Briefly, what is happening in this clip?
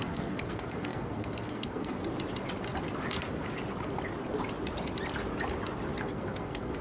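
Steady water noise against a small aluminium fishing boat's hull, with scattered light clicks and knocks.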